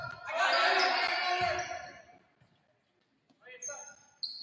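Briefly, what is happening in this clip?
Indoor volleyball rally on a gym's hardwood court: several sharp smacks of the ball being hit and landing, with players' voices. Loud shouting and cheering follow as the rally ends and the point is won.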